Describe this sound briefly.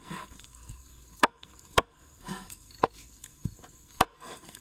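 Knife chopping on a wooden board: sharp, irregular strikes, a dozen or so, with softer scraping and handling sounds between them.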